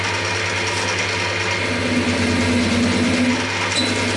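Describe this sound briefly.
Cormak ZX 7045 mill running a 13 mm HSS drill at 380 RPM through aluminium plate: a steady motor hum.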